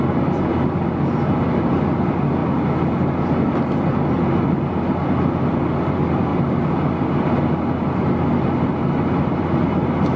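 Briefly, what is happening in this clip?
Steady cabin noise of a Boeing 737-800 in cruise flight, heard from a window seat over the wing: an even rumble of airflow and the hum of its CFM56-7B turbofan engines.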